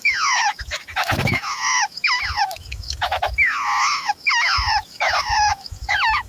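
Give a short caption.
Babblers calling at the nest.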